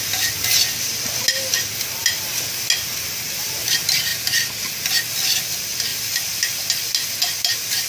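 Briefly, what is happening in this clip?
Chicken and sliced onion sizzling in a hot iron pan while a spatula stirs them, scraping and clicking against the pan many times at an irregular pace.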